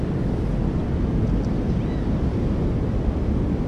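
Wind buffeting the camera microphone in a steady low rumble, with sea surf washing behind it.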